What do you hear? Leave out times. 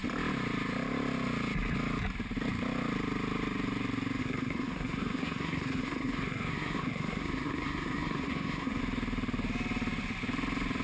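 Kawasaki KX450F four-stroke single-cylinder motocross engine running at low revs as the bike is ridden slowly, heard from a helmet camera. The engine note is steady.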